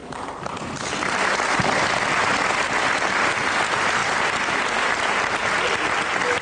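Audience applauding. The clapping starts about half a second in, swells quickly, then holds steady.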